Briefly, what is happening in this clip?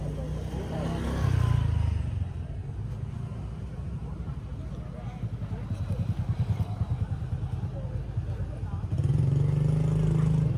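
Motorbike engines running in a busy street.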